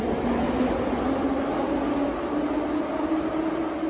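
Metro train moving along the platform, with steady running rumble and a motor whine that rises slowly in pitch as the train gathers speed.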